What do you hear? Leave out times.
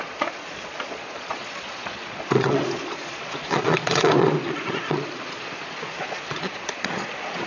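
Outdoor ambience in falling snow: a steady hiss with scattered light ticks and patter.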